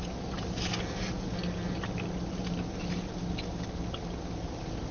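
A person chewing a mouthful of battered fried fish with tartar sauce, with scattered soft mouth clicks, over a steady low hum.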